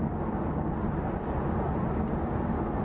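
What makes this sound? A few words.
car interior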